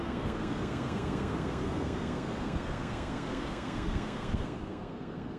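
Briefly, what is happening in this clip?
Ocean surf breaking and washing over a cobble beach, with wind rumbling on the microphone.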